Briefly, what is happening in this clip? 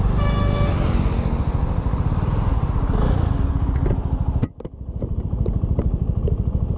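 Jawa 300's liquid-cooled single-cylinder engine running under the rider as the motorcycle moves off into traffic.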